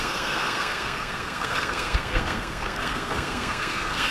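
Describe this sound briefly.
Ocean surf washing and foaming around a low-mounted action camera at the waterline, with wind buffeting the microphone.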